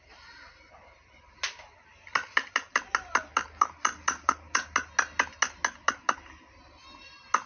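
Rose-ringed parakeet calling in a fast run of about twenty short, sharp calls at about five a second, then three more after a brief pause near the end.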